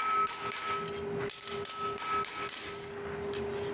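Hand hammer tapping a hot steel ring on an anvil with light, uneven blows, about a dozen in all. Each blow leaves a ringing tone, and the anvil keeps up a steady ring between blows. The ring is being trued up just before its ends are forge-welded.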